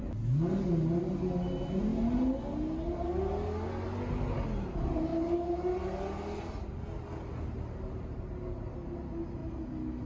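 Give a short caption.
Lamborghini engine heard from inside the cabin, accelerating through city streets.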